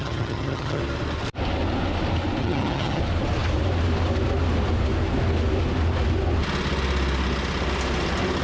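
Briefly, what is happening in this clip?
Gas-powered concrete mixer running steadily: its Honda single-cylinder engine drones while it turns the drum through the belt drive.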